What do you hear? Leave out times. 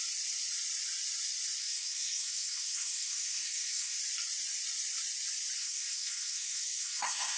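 Corn-flour nacho triangles deep-frying in hot oil in a kadai: a steady, even high sizzle.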